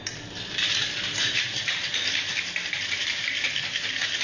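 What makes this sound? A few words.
cocktail shaker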